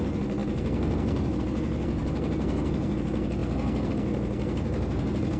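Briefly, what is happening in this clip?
Consul 16 kg top-load washing machine on its spin cycle, the loaded basket spinning at speed: a loud, steady low drone.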